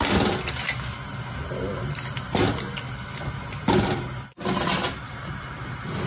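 Foil-lined butter wrapper crinkling and tearing as a stick of butter is unwrapped over a nonstick pan, with several sharp crackles and clicks spaced about a second apart.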